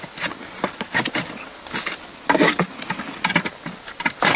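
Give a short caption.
Irregular scraping, clicking and rustling from hand and tool rummaging among stones, earth and moss in a hollow under a boulder, prying at a wedged bone.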